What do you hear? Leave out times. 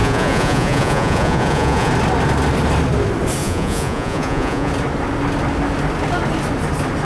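Inside a vintage LAZ 695T on the move: the running and rattling of the vehicle's cabin.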